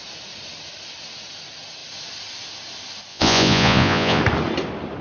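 A steady hiss, typical of a burning cannon fuse, for about three seconds, then a homemade steel-pipe cannon fires with one loud blast that dies away over the next two seconds, with a few sharp cracks in the fade.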